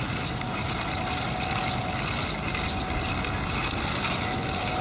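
Steady outdoor background noise, mostly a low wind rumble on the microphone, with a faint steady hum through most of it and a few light ticks.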